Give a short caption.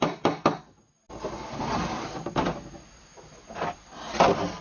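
Hammer driving roofing nails through corrugated roofing sheets into a wooden frame.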